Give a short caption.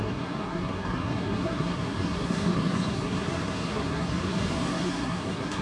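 Keihan 9000-series electric train pulling away from a platform.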